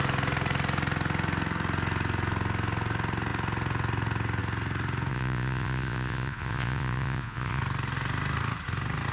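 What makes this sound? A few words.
snowmobile engine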